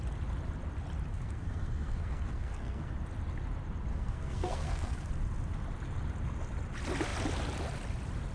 Wake builds as tanker passes, New Orleans, Louisiana - Building Wake
CA-14(quasi binaural) > Tascam DR100 MK2